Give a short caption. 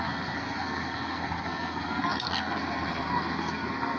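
Farm tractor's diesel engine running steadily under the listener.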